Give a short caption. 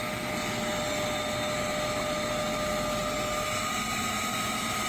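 Wet vac running steadily with a high motor whine, sucking through a clear plastic hand nozzle dragged over a damp, cleaner-soaked car carpet.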